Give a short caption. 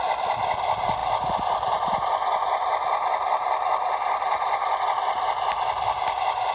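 Sound-equipped HO scale GP8 model diesel locomotive running, its small onboard speaker playing a steady diesel engine sound with a fast, even pulse, thin and mid-pitched.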